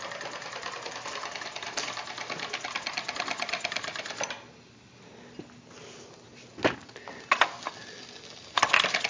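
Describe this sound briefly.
Small model steam engine running fast, a rapid, even clatter of beats.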